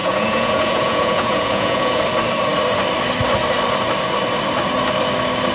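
Countertop blender running at speed, pureeing a bread-and-water mixture into a smooth bread cream after extra water was added to break up the chunks. A steady motor whir whose pitch steps up a little just after the start.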